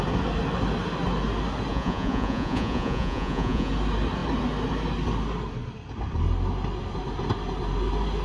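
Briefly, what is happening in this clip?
JCB backhoe loader's diesel engine running under load as the machine pushes and levels soil with its front bucket.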